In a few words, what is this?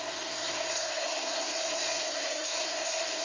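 angle grinder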